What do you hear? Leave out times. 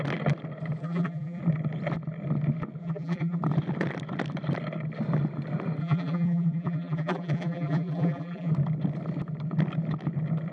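Mountain bike riding fast down a forest singletrack: a steady rumble of knobby tyres on dirt with constant rattling and clattering knocks from the bike over roots and bumps.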